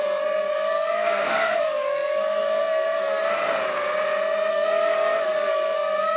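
Multirotor drone's motors and propellers whining steadily, heard up close from the drone itself. The pitch wavers briefly twice, about one and three seconds in, as the throttle shifts.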